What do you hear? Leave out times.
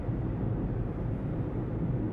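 Steady road and engine noise of a car cruising on a highway, heard from inside the cabin, with a few faint clicks.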